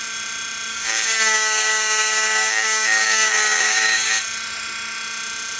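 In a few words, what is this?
rotary tool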